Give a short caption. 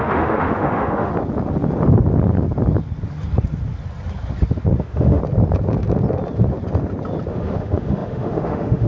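Wind buffeting the microphone aboard a small boat at sea, over a steady low rumble of water and boat noise, gusting louder a few times.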